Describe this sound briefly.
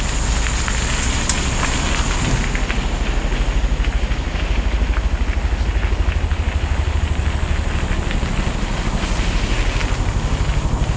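Wind rumbling on the camera microphone of a mountain bike riding a dirt trail, with scattered clicks from the tyres and bike over the ground.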